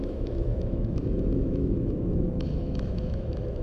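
A low, steady droning hum, with a few faint light ticks over it.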